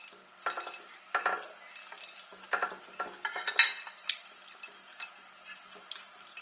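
Metal fork scraping and clinking against a plate as the last of the food is gathered up: several short scrapes and clicks about a second apart, the loudest about three and a half seconds in.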